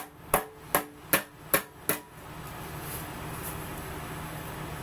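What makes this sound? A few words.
hammer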